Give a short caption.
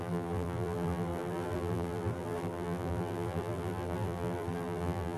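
Niagara River whitewater rapids churning through the gorge.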